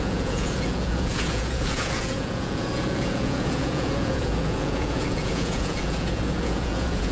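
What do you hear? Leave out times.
Inside a 2007 Volvo 8500LE bus on a Volvo B7RLE chassis with a Voith automatic gearbox, riding: the rear-mounted inline-six diesel and drivetrain hum steadily over road noise, with a steady tone throughout.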